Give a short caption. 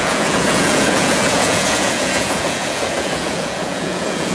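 Freight cars of a long train rolling past close by: steel wheels rumbling on the rails with clickety-clack over the rail joints.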